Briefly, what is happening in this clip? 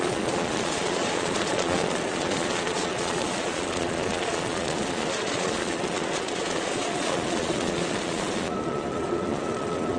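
Steady noise inside a moving car's cabin in heavy rain: rain hitting the windshield and tyres on the wet road.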